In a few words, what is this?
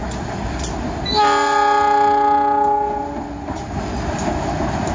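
train horn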